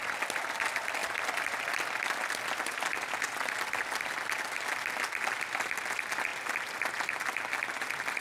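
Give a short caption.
Large crowd applauding: a steady wash of clapping with sharp single claps standing out above it.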